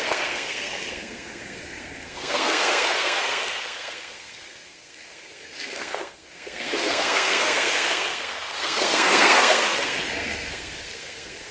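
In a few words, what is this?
waves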